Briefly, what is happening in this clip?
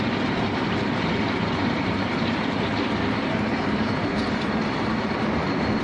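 Jinan Fast HZ500 CNC drilling machine cutting a steel part, a steady, even machining noise from the spindle and tool, with coolant spraying onto the cut.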